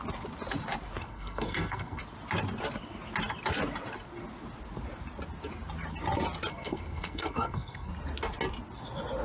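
Aluminium cylinder head of a BMW M57 inline-six diesel being lowered onto the block over the head gasket and guide studs, giving a series of irregular metal clinks and knocks.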